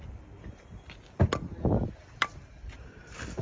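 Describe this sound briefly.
Hand tools striking stone and gravel while a curb stone's gravel bed is worked.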